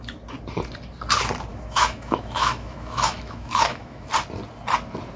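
A person chewing a crunchy ring-shaped snack close to the microphone: soft crunches at first, then louder, regular crunches about every half second.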